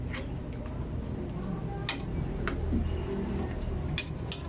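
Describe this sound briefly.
Metal spatula clinking and scraping against stainless steel pans while coconut milk is stirred and spooned over fried fish.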